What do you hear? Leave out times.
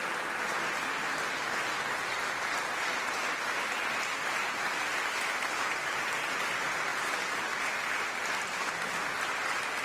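Audience applauding steadily, a long, even round of clapping.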